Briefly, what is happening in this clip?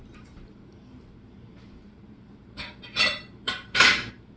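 A metal fork clinking and scraping against a ceramic plate as a piece of flan is cut off and lifted.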